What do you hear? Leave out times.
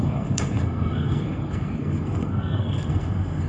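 Scissors snipping through the leaf stalks of a banyan bonsai during pruning: about eleven sharp snips at irregular intervals.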